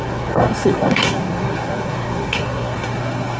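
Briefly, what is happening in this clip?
A few small, separate clicks and crinkles of a spoon against a ceramic bowl and a foil cream cheese wrapper being handled and folded.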